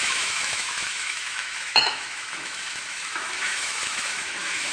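Mustard seeds, green chillies and curry leaves sizzling in hot oil in a kadhai, with a sharp clink about two seconds in as a glass of water goes into the pan; the sizzle carries on a little quieter afterwards.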